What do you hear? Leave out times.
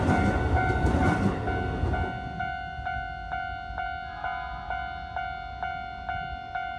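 Japanese level-crossing alarm ringing steadily in repeated dings while Keikyu electric trains pass over the crossing.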